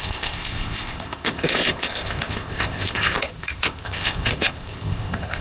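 A bunch of keys jangling on a ring while one key is pushed into and turned in a doorknob lock, with many irregular small metallic clicks and rattles.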